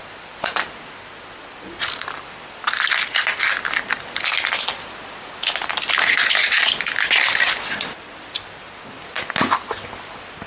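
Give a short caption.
A Kinder Surprise egg being unpacked by hand: scattered crinkling and rustling of foil and paper.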